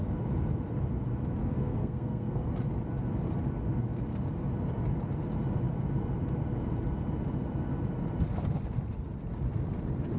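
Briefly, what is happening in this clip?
Cabin noise over the wing of a Boeing 737-900ER on landing. Its CFM56 engines give a steady hum with a whine on final approach.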